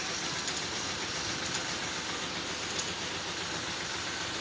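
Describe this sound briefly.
Container truck's diesel engine running steadily, heard from inside the cab.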